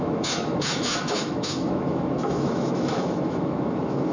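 Aerosol spray can hissing in about five short bursts onto a steel transmission pan, followed by a shop towel rubbing and wiping the pan clean.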